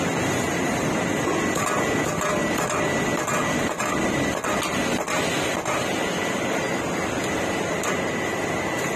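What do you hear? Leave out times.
Irregular sharp knocks and clatter over a steady background hum with a thin high tone.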